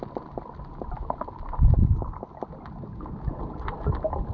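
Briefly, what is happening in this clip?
Muffled underwater sound from a camera in its waterproof housing.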